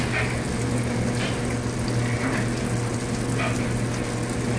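Meat sizzling faintly in a pan in a hot oven, with a few scattered small pops over a steady low hum.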